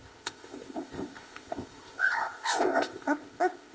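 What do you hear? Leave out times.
A litter of Rhodesian Ridgeback puppies about 17 days old whimpering and grunting as they crawl over and mouth each other.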